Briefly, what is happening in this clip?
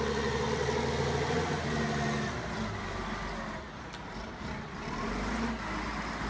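Volvo BM L150 wheel loader's diesel engine running under hydraulic load as the bucket is raised and lowered.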